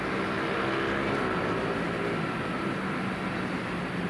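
Twin jet engines of an Airbus A330-300 taxiing at low power: a steady hum with a high whine, a little louder about a second in.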